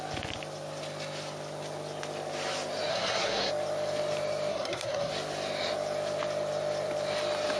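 A steady machine hum made of several constant pitches, growing slightly louder about three seconds in, with rustling and a few sharp clicks over it, one clear click about five seconds in.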